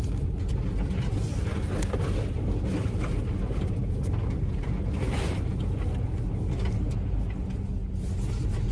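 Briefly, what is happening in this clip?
Cabin noise of a car driven fast on a wet dirt and gravel surface: a steady low rumble of tyres on the loose, slick surface, with frequent sharp ticks of gravel striking the underbody and wheel wells.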